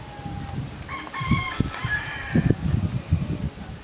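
A rooster crows once, a single call of about a second and a half, over low rustling noise.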